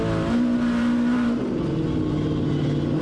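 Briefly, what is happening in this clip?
Supercharged Yamaha RX1 snowmobile engine, a four-cylinder four-stroke, running without a muffler in a Triumph Spitfire as the car is driven.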